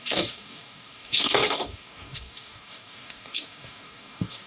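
Handling noise from a handheld phone camera being turned around: a sharp click just after the start, a short rustling scrape about one and a half seconds in, then a few faint ticks.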